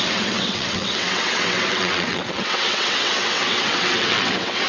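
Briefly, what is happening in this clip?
Freight train of tank cars rolling past close by: a steady noise of steel wheels on the rails, with a few sharper clanks.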